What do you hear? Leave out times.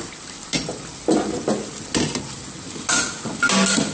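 Chebakia pastries frying in hot sunflower oil in a steel pan, a steady sizzle.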